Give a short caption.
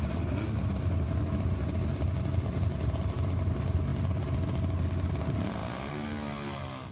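Junior dragster engines.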